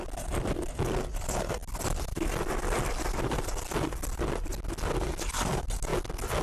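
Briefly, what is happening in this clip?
Finely crushed ice being crunched and chewed right at clip-on microphones: a dense, continuous run of crisp crunches without pauses.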